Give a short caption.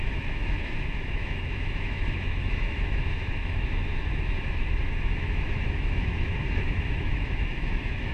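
Motorcycle running steadily at road speed, its engine and the wind rush mixed into an even noise, picked up by a helmet-mounted camera.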